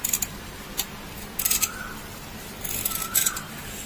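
Scissors snipping through a small piece of printed cotton fabric, three short cuts spread over a few seconds.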